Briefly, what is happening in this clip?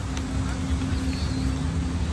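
Steady low rumble of city traffic with a constant engine hum, with a few faint, short, high chirps now and then.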